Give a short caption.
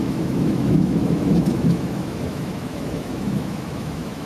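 Steady rain hisses.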